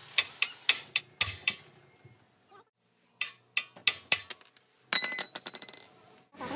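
Sharp metal-on-metal hammer blows on the steering knuckle's tie rod arm, about three a second, then a second short run of blows after a pause, striking to shock the old tie rod end's tapered stud loose. Near the end comes a quick clatter of ringing metal clinks.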